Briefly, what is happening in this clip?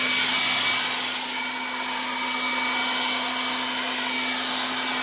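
Ryobi 8-amp jet fan electric leaf blower running steadily: a constant motor whine over rushing air.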